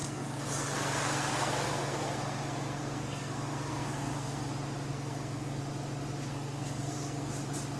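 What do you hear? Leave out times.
Bus engine and exhaust heard from inside the saloon: a steady low drone with road noise swelling and fading a few times. The title puts the sound down to an exhaust leak.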